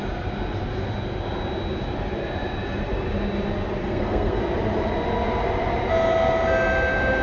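SMRT Circle Line C830 metro train running, heard from inside the car: a steady rumble of wheels and running noise. Several steady whining tones join about six seconds in.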